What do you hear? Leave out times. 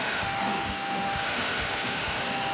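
Corded Beldray bagless vacuum cleaner running, with a steady high motor whine over the rush of air.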